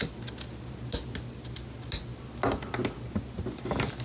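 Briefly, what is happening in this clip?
Plastic crinkling and rustling as a trading card is handled in a soft plastic sleeve and slid into a rigid plastic toploader.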